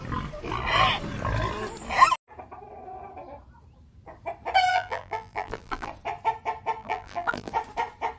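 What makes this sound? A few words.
pig, chicken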